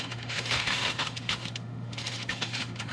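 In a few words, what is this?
aluminium foil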